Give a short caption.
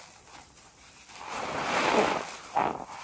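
Sponges full of thick soap lather squeezed by gloved hands.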